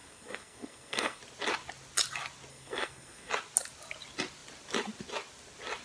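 A person chewing thick potato chips with her mouth close to the microphone, making irregular crisp crunches about twice a second.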